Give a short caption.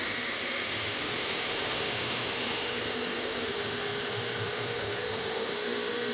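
IKEA FIXA cordless-drill motor and planetary gear driving a 3D-printed peristaltic pump, whirring steadily. Its pitch rises in steps as the PWM duty cycle is raised and the motor draws up to about 3 amps, which is a heavy load for it.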